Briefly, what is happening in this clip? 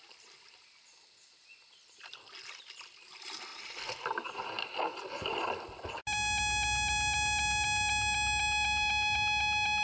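Kayak noises: rustling and water splashes.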